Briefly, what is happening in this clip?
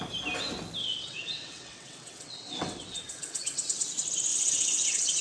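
Birds chirping and singing: many quick, rising and falling calls in rapid runs.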